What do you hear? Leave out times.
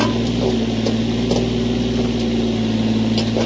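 An engine running steadily at an even speed.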